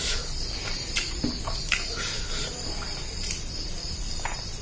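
Crickets chirring steadily, with an even, rapidly repeating pulse. Over it come faint, irregular clicks of eating: fingers working rice and fish curry on the plate, and mouth sounds.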